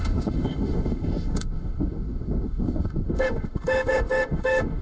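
Car horn tapped in a quick series of short toots, about seven in two seconds, starting past the middle, over the low rumble of the car; light taps meant to signal without honking too loudly.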